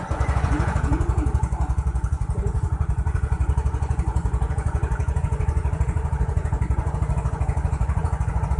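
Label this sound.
scooter engine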